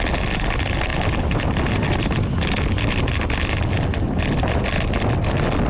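Wind buffeting the microphone of a camera on a moving bicycle: a steady low rumble with uneven gusty flutter.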